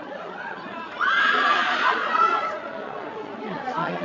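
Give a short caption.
Several voices shouting and calling over one another.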